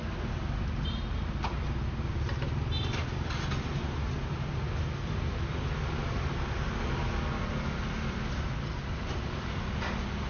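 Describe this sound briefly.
Meat cleaver chopping crispy roast pork belly on a thick round wooden chopping block.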